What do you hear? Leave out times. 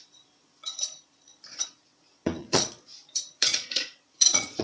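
Eggs being cracked on the rim of a glass bowl, with scattered sharp knocks and clinks of eggshell and glass.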